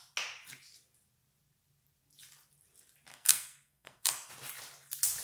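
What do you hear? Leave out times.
Clear glitter slime with floam beads being stretched, folded and pressed by hand, giving a string of irregular sharp sticky pops and clicks.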